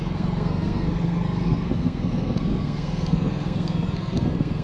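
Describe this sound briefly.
Motor scooter's engine running at a steady, low hum while riding along a rough dirt road, with road noise underneath.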